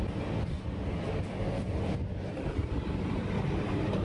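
A city bus running close by on the street: a loud, steady low rumble.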